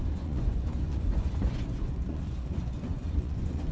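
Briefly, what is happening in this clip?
Reproduction of Lincoln's funeral railroad car rolling along the track, with the steady low rumble of the car's wheels and running gear and a few faint clicks and knocks.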